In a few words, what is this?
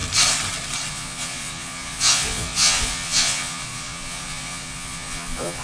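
spatula stirring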